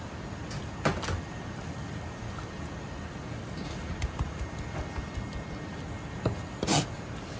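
Chinese cleaver cutting raw chicken thigh on a plastic cutting board. A few sharp knocks of the blade against the board, the loudest about six and a half seconds in, over steady background noise.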